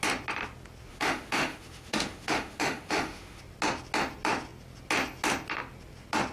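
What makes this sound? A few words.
hammer on anvil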